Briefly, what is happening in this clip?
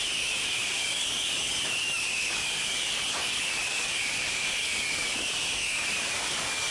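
A roomful of consumer fireworks going off at once, starting suddenly: a loud, steady hiss with a shrill whistle that slowly drops in pitch, and a few pops.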